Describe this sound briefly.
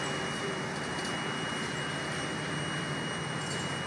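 Steady engine hum and road noise heard from on board a moving bus.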